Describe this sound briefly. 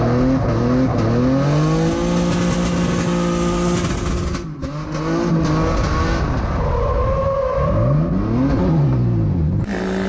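BMW E36 drift car's engine heard from inside the cockpit, revving up and dropping back again and again as the car is slid through the corners.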